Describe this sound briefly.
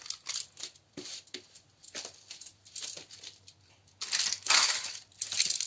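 Irregular bursts of close rustling and scraping as a striped woven cloth is handled and pushed aside.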